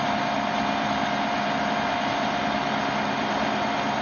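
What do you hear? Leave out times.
Freightliner M2 114SD truck's diesel engine running steadily with a whine from the crane's hydraulic system as an outrigger leg is lowered.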